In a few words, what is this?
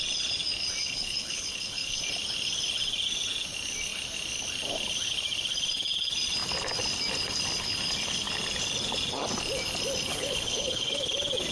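cricket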